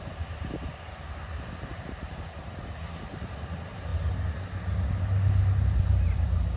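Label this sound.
steam locomotive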